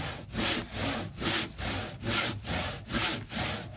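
Hand saw cutting through a wooden block in steady back-and-forth strokes, about two rasping strokes a second.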